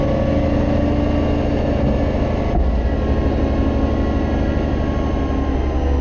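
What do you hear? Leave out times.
Loaded dump truck's diesel engine running as it drives, the engine note shifting a few times along the way.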